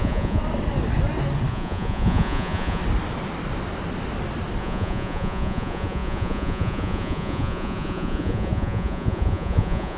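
Steady rushing roar of the Great Falls of the Passaic River, with wind buffeting the microphone.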